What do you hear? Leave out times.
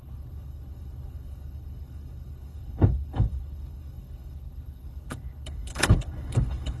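Steady low hum of an idling car heard from inside the cabin.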